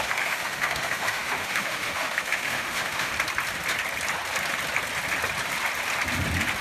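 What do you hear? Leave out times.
Heavy rain pouring steadily onto trees and foliage, a dense, even hiss.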